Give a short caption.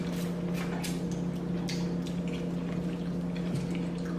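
Eating sounds of a seafood-boil mukbang: scattered wet chewing smacks and small clicks of food being bitten and handled, over a steady low hum.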